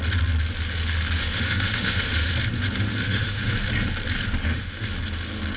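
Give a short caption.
Joyner 1100 Sand Viper dune buggy's engine running under load, heard from on board, with the revs rising and falling as it drives over the sand.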